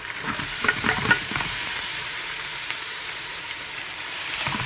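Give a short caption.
Onion, garlic and ground meat sizzling in hot oil in a metal pot, stirred with a wooden spatula whose scrapes and knocks against the pot sound as scattered sharp clicks over the steady sizzle.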